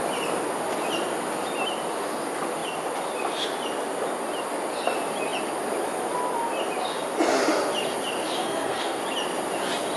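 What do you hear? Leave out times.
Outdoor ambience.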